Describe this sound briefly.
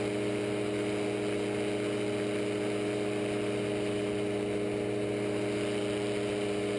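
Powered parachute's engine and pusher propeller running steadily in flight.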